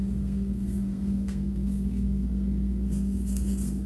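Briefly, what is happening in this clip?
Kitchen knife cutting through beef short ribs: faint slicing and scraping with a few light knocks of the blade on the cutting board, over a steady low hum.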